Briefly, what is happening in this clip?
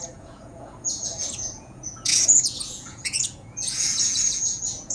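Male blue-crowned hanging parrot (serindit) calling actively: bouts of rapid, shrill, very high-pitched chirps with short pauses between them.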